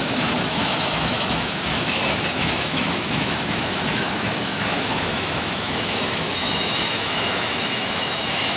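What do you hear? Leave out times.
Freight train of autorack cars rolling past: a steady rumble of steel wheels on rail.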